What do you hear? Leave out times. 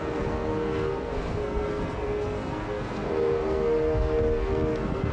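Shopping-atrium ambience.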